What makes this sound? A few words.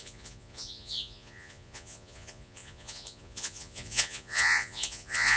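animal call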